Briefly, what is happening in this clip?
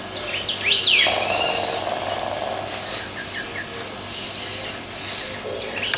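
Birds calling.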